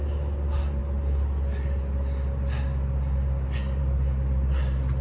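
A man breathing out sharply about once a second, in time with resistance-band overhead presses, over a steady low hum.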